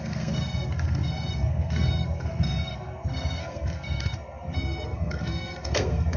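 Iveco truck's diesel engine running steadily, heard from inside the cab while driving, with a short high beep repeating many times over it. A sharp loud click comes about five and a half seconds in.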